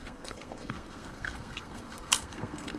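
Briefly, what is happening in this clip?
Eating by hand: scattered sharp crunches and clicks of fried papad being bitten and of fingers working rice off banana leaves, with chewing.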